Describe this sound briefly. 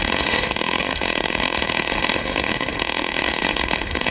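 Passenger train running along the line, heard from inside the carriage: a steady rumble of wheels on rails with frequent irregular knocks and clicks.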